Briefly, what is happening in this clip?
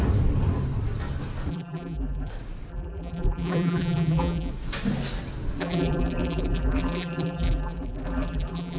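An electric pallet truck loaded with a stack of plastic pallets drives over a metal dock plate and a checker-plate trailer floor. The wheels set up a loud rattling rumble, with the pallets clattering on the forks.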